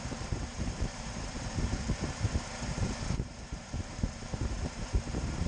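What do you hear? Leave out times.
UAZ Patriot's electric radiator cooling fan running steadily. It has been switched on by its coolant temperature switch, which cuts in at 87 °C, as the coolant reached that temperature.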